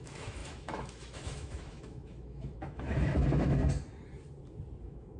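Rummaging noises as things are shifted about while searching for a dropped battery, with a louder shifting noise lasting under a second about three seconds in.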